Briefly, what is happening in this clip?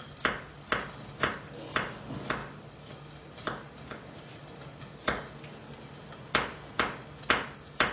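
Kitchen knife chopping on a plastic cutting board: sharp, irregular taps, often in quick runs of several, with a steady low hum underneath.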